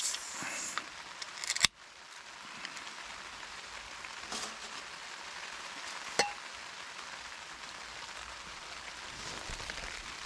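Steady rain on a tarp overhead, with a beer can being handled. There is a brief hiss at the start, a sharp click about two seconds in, and a short ringing metallic clink a little past six seconds as the can goes into a stainless steel mug.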